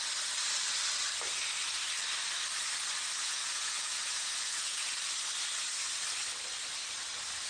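Marinated chicken pieces sizzling loudly as they are laid into a preheated, oiled cast-iron skillet: a steady hiss that eases slightly about six seconds in.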